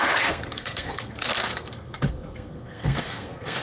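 Cardboard box and plastic packing being handled and rustled during unpacking, with a few soft knocks about two and three seconds in.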